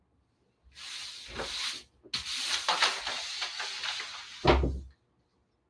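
Rustling and scraping handling sounds in two stretches, the first about a second long and the second about three seconds, with a dull thump near the end.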